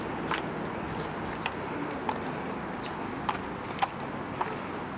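Steady outdoor background noise, broken by about seven short, sharp clicks at uneven gaps of half a second to a second.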